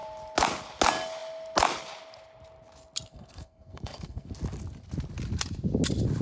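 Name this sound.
pistol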